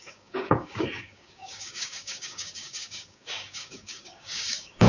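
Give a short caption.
Raw chicken pieces being rubbed and turned by hand in a flour coating on a metal plate.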